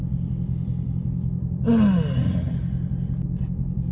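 A man takes a breath in, then lets out a single voiced sigh that falls in pitch about halfway through. A steady low rumble fills the car cabin underneath.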